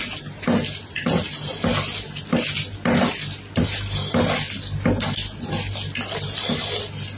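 Fingers mixing and scooping cooked rice with curry gravy on a plate: soft, irregular wet squelches and clicks, about one or two a second.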